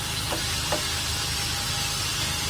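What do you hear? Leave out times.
Hand tools working on an old rusty engine.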